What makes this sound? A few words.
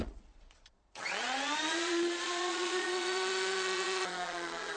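electric motor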